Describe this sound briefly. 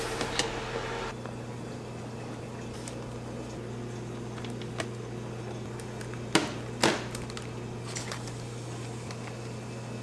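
Baking-kitchen work sounds over a steady appliance hum.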